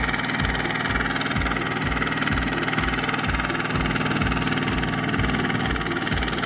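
Kubota RT140 power tiller's single-cylinder diesel engine running steadily with a regular low throb about twice a second, hauling a trailer of rice sacks through mud.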